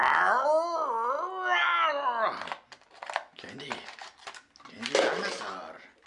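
A person's drawn-out wordless vocal exclamation, wavering up and down in pitch for about two and a half seconds. Then clicks and rustling as plastic toy packaging is handled, with another short vocal sound near the end.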